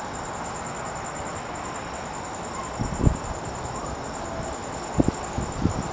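Night insects, crickets, chirping in a fast, even, high-pitched pulsing trill over a steady hiss. A few short dull thumps stand out, one a little after the middle and several near the end.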